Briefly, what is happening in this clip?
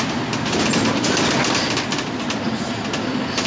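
Inside a moving bus.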